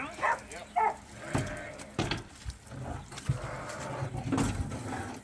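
Rams bleating, with several sharp knocks and thuds from the wooden loading ramp and truck box as they are loaded.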